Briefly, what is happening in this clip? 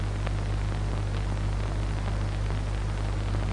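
Steady hiss with a low, even hum underneath and a few faint ticks: the background noise of an old film soundtrack with no other sound on it.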